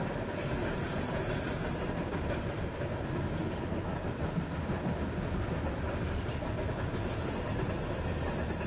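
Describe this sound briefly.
Freight train of open-top hopper cars rolling steadily past close by, steel wheels running on the rails.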